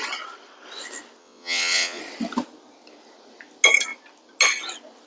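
Eating at the table: a few breathy exhales, then a fork clinks twice against a plate, two sharp ringing clinks less than a second apart.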